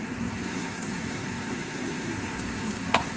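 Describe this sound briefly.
Chicken and potato curry simmering in a kadai on a gas burner: a steady bubbling hiss over a low hum.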